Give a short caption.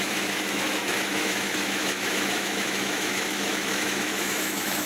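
16-spindle high-speed braiding machine running steadily: a continuous mechanical noise with a few faint steady hum tones underneath.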